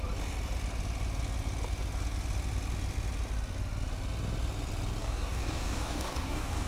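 KTM Adventure R motorcycle engine running steadily at low speed on a gravel track, heard from the rider's helmet with a steady rush of wind and tyre noise.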